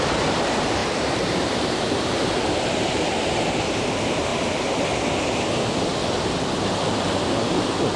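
River rapids rushing over boulders: a steady, loud wash of whitewater.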